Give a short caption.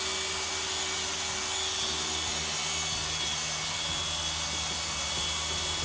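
Small electric random-orbital polisher switched on.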